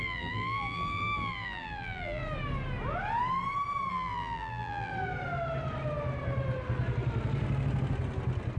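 Mechanical siren wailing: its pitch wavers up and down and sags away, then winds up again about three seconds in and slowly falls as it coasts down. Underneath, vintage military vehicle engines run, with a pulsing motorcycle engine near the end.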